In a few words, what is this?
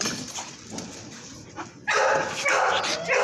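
dog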